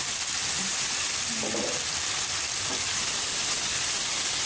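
Onion, tomato and green-chilli masala sizzling steadily in an aluminium kadai as a little water is poured in, then stirred and scraped with a long metal spatula.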